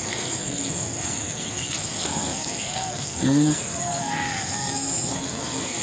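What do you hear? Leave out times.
Steady high-pitched chorus of crickets and other insects in a rice paddy, fairly faint.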